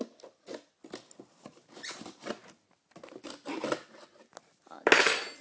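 Cardboard box and packaging being handled: scattered rustles, scrapes and small knocks. About five seconds in comes a loud, harsh tear lasting about half a second.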